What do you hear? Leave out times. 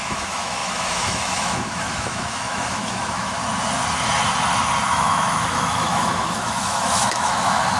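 Boeing 737-800's CFM56 turbofan engines spooling up for takeoff, heard from behind.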